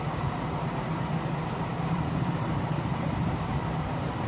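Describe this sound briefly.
Steady, unchanging background rumble with hiss, with a few faint light clicks.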